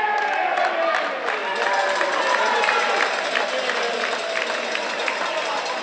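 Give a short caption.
Overlapping shouting voices in a sports hall, with a scattering of sharp knocks from a handball bouncing on the court.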